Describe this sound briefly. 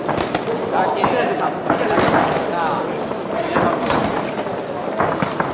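Amateur boxing bout: scattered shouting voices from ringside.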